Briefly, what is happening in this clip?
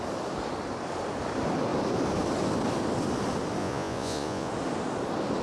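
Rough sea surf breaking on a shingle beach.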